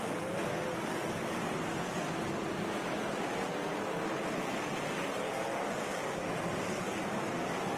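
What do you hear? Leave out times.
Several demolition derby cars' engines running and revving hard, their pitch rising and falling over a dense, steady wash of noise that echoes in an indoor arena.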